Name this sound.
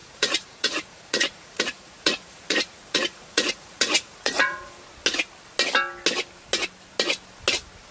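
wok stirring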